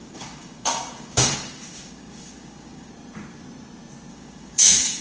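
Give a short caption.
Kitchen handling sounds at a gas range: a few sharp knocks and clatters of cookware and stove parts.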